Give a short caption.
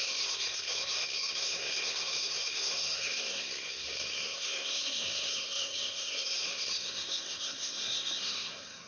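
Electric motors and gear drives of RC scale crawler trucks whining as they drive, the pitch rising and falling with the throttle.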